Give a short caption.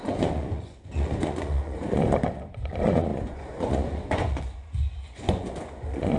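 Skateboard wheels rolling back and forth across a wooden mini ramp.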